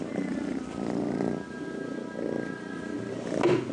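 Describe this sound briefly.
Kitten purring steadily while being stroked.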